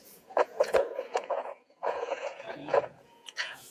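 Indistinct voices talking in a room, mixed with a few sharp clicks and knocks of handling noise.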